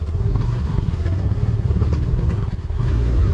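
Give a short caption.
Motorcycle engine running under way, its revs rising and falling with the throttle and dropping off briefly a few times, on a rough, broken road.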